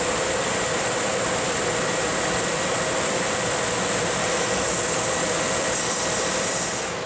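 A Tanaka 6 kW laser cutting head cutting 1-inch mild steel plate: a loud, steady rushing hiss from the nozzle's assist-gas jet and the cut, with a few steady tones in it. It fades out at the very end.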